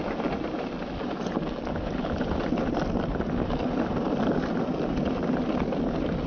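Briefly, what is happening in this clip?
Steady rushing noise of riding a bicycle, wind on the microphone mixed with tyres rolling over the ground.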